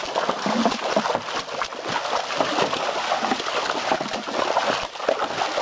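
Several people wading through a shallow stream, footsteps splashing and sloshing in the water in an irregular patter.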